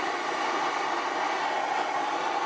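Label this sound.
gas torch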